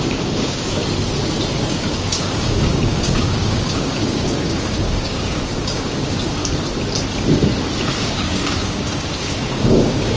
Connolly St, Midleton, Co. Cork, Ireland - Incoming Rain
Sounds of thunder and rain, interspersed with family life.